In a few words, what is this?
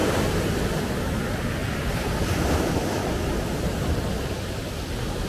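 sea waves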